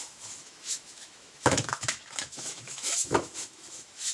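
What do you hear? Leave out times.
A deck of oracle cards being shuffled by hand: irregular slaps and rustles of the cards, a few of them sharper and louder.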